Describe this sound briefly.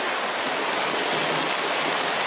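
OO gauge model trains running along the layout track, a steady, even rushing whirr of motors and metal wheels on the rails.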